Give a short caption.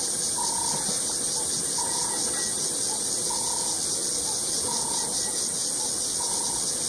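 Steady, high-pitched chorus of insects trilling in dry grass, faintly pulsing.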